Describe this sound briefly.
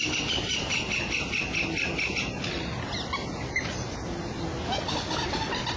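A bird calling.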